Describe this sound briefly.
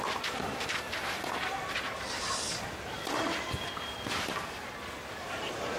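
Tennis rally on clay.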